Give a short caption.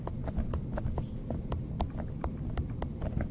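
Stylus pen tapping and ticking on a tablet screen during handwriting.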